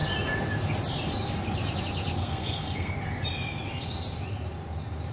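Small birds chirping and twittering faintly, with short rising and falling calls and a quick trill about one and a half seconds in, over a low steady background hum. The whole sound slowly fades toward the end.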